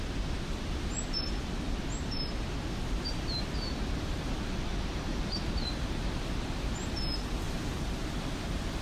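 Wind in trees: a steady, deep rushing, with a small bird giving several short, high chirps scattered through it.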